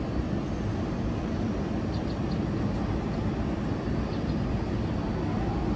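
R188 subway train running, a steady low rumble with a few faint high ticks in the middle.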